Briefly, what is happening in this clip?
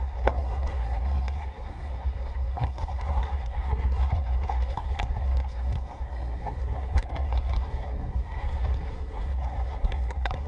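Steady low rumble of wind and tyres from a camera riding on a bicycle along a dirt forest trail, with scattered rattles and clicks from the bike over bumps.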